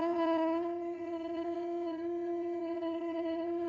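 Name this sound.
singing voice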